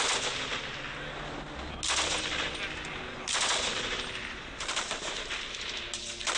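Japanese Type 99 light machine gun firing about five short bursts of automatic fire, spaced a second or two apart, stopping abruptly near the end.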